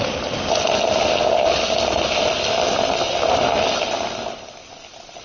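Hot water running from a wood-fired samovar's tap into a ceramic teapot over loose tea leaves, a steady splashing pour that gets much quieter about two-thirds of the way through.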